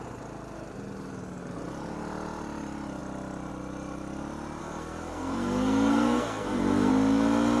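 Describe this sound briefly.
1993 Suzuki DR350's single-cylinder four-stroke engine idling.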